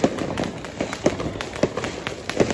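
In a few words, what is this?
fireworks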